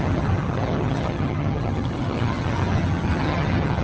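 Ice hockey arena ambience: a steady noisy wash of rink and crowd noise with a low, uneven rumble, and no clear voices.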